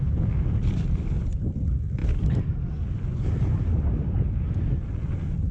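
Wind buffeting the action camera's microphone as the mountain bike speeds down a muddy trail, a steady heavy rumble, with a few knocks and rattles from the bike over rough ground about one to two seconds in.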